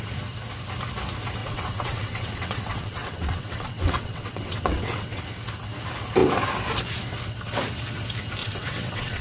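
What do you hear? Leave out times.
A mixing stick scrapes and knocks in a plastic tub as stiff fiberglass-reinforced body filler is stirred, with a few sharp knocks.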